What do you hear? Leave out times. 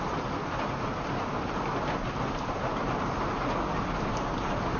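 Heavy, steady rain pouring down in a thunderstorm, with a low rumble of thunder underneath that swells at times.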